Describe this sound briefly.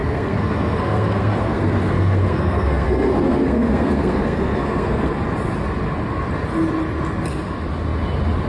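Steady low rumble of a Metro subway station, from trains and station machinery.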